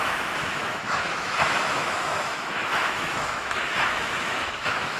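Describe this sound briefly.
Continuous wash of surf and water splashing as swimmers wade and swim through the waves.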